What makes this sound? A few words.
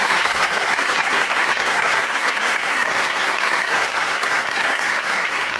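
applause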